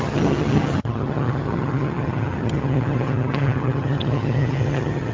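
A steady low motor hum over outdoor background noise, starting after a sudden cut about half a second in and holding an even pitch to the end.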